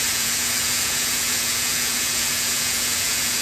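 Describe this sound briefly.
Anderson Stratos Pro CNC router machinery running steadily.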